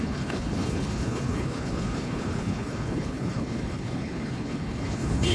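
Steady low rumble of buses and road traffic. Near the end it grows louder as a vehicle draws close, with a brief high-pitched tone.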